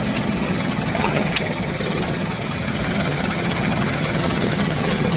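A steady engine-like hum, low and even, with one sharp click about one and a half seconds in.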